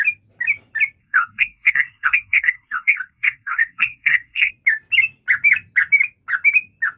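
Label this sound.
bulbul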